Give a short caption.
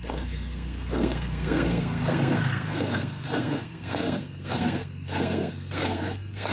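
A cow being milked by hand.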